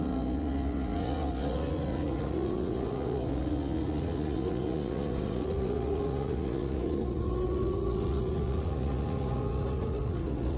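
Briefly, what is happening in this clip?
Car engine under hard acceleration at highway speed, heard from inside the cabin: its pitch climbs slowly through each gear and drops back at the shifts, several times, over steady road and wind noise.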